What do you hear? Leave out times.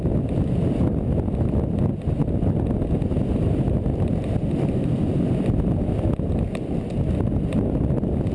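Wind rumbling over the microphone of a camera carried by a snowboarder riding down a groomed slope, mixed with the board sliding over the snow.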